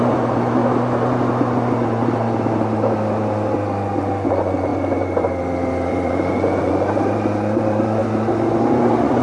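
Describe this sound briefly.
Motorcycle engine running under way, heard from the bike itself.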